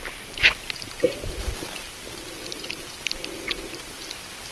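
Muffled underwater sound picked up by a camera held below the surface: scattered faint clicks and a few low knocks, with a short low hum twice.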